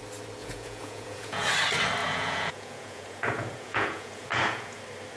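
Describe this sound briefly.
Kitchen handling noises: a brief rustle that ends in a sharp click.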